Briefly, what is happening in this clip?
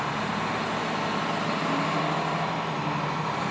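Engine of a loaded FAW dump truck running close by, its note rising and falling as it revs up and eases off.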